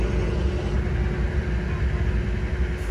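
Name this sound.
freight train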